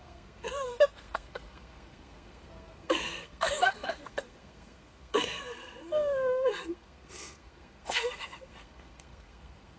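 Wordless, high-pitched vocal sounds from a person in four short bouts, the pitch sliding up and down, between quieter stretches of breathing.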